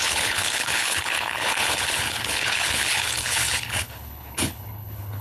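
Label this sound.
chewing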